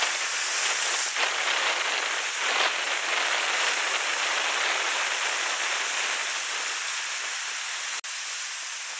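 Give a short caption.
Sea surf surging and breaking against a lava-rock shoreline: a steady rush of churning water with sharper splashes now and then.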